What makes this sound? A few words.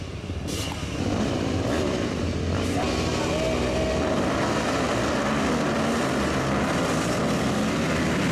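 ATV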